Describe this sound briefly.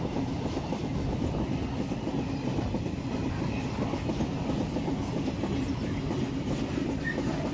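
Ore-train wagons rolling past close by: a steady rumble and clatter of steel wheels on the rails.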